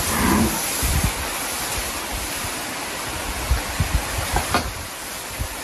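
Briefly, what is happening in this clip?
Homemade thermal fogging machine running, a steady loud hiss-like noise as it spews insecticide smoke, with irregular low thumps on the microphone.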